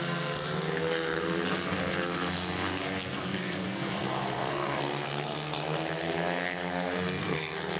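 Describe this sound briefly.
Supermoto racing motorcycles at speed, engines revving and changing gear so the pitch rises and falls again and again, several bikes overlapping. A steady low drone runs underneath.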